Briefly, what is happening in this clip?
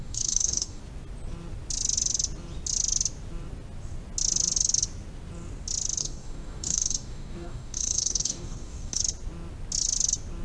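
An insect of the cricket and grasshopper kind stridulating.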